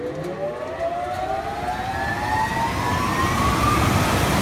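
Twin City 20 hp steel exhaust blower with a three-phase electric motor spinning up just after switch-on: a whine climbs steadily in pitch while the rush of air grows louder as the fan comes up to speed. Near the end the whine fades, leaving a steady rush of air.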